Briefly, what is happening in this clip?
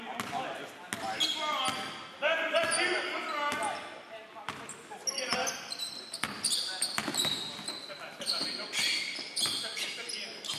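Basketball game on a gym's hardwood floor: the ball bouncing in repeated sharp thuds, with short high squeaks of sneakers, echoing in the large hall.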